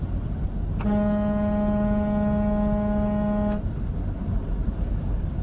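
A vehicle horn sounds one steady note for close to three seconds, starting about half a second in and cutting off sharply. Underneath is the constant road and engine rumble of a semi truck at highway speed.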